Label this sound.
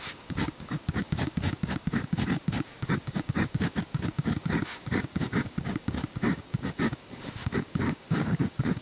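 ballpoint pen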